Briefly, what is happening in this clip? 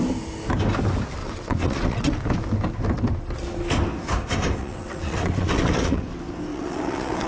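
Garbage truck running, with repeated metal clanks and rattles over a steady low engine rumble.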